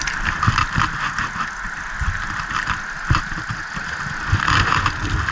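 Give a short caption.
A hooked fish being fought and landed on light spinning tackle: irregular clicks and knocks from the spinning reel and from tackle being handled in the jon boat, over a steady hiss.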